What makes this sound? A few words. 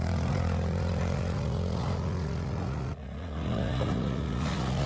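ATV engine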